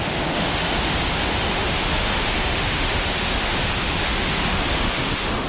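Waterfall heard at close range from behind its falling curtain: a loud, steady rush of water pouring down.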